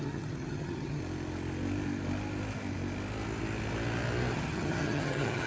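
ATV engine held at steady high revs as the machine churns through a mud hole. The engine note keeps one pitch and builds gradually louder over the last few seconds.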